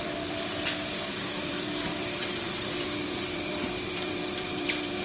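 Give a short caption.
Three-spindle CNC nesting router working a melamine-faced board.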